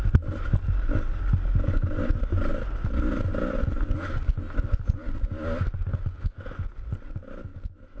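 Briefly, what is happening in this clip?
Handlebar-camera sound of a dirt bike ridden along a rutted snow trail: the engine running under load with a heavy low rumble and frequent knocks and jolts from the bumpy track.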